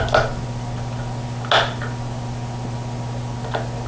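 Rechargeable NiMH battery cells being fitted into a Spektrum DX5 Rugged transmitter's plastic battery compartment: a few light clicks, one sharper snap about one and a half seconds in, and small ticks near the end, over a steady low hum.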